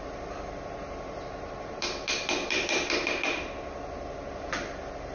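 Band-type piston ring compressor being ratcheted tight around a piston and its rings: a quick run of about eight sharp metallic clicks, roughly six a second, with a ringing tone, then one more click about a second later.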